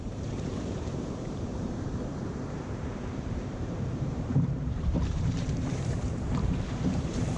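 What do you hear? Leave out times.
Foaming whitewater rushing along a sit-on-top kayak as it surfs a broken wave, with wind buffeting the microphone.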